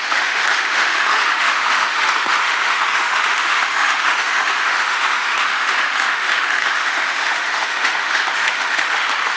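Audience applauding: many people clapping, breaking out suddenly and keeping up steadily.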